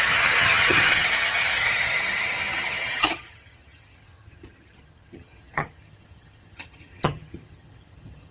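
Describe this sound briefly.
A pot of goat milk boiling on a gas stove.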